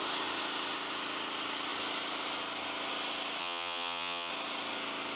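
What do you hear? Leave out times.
Gas-engined hot-water pressure washer blasting through a 15-degree nozzle: a steady hiss of the high-pressure jet striking the steel, over the even running of its Kohler Command Pro 14 hp engine.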